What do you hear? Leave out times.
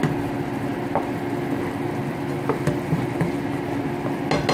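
Black plastic spoon stirring a sauce in a ceramic-coated frying pan.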